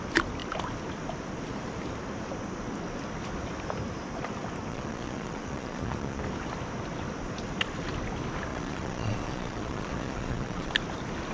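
Steady rushing noise of flowing river water and wind, broken by a few short sharp clicks, the loudest about half a second in.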